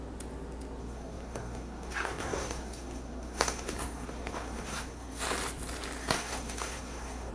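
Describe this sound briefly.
Clear plastic shrink wrap being cut and peeled off a hardcover book: the thin film crinkles and tears in several short spells.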